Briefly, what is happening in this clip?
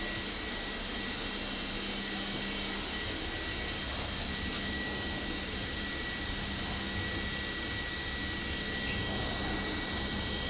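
Interior of a moving R44 subway car: steady, loud running noise of wheels on rail and the car's equipment.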